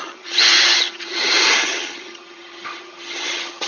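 A person breathing audibly through the nose, three breaths spaced about a second apart, over a faint steady hum.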